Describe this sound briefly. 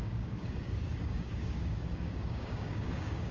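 Intermodal freight train rolling steadily past, its flatcars of highway trailers and double-stack container cars making a continuous low rumble on the rails.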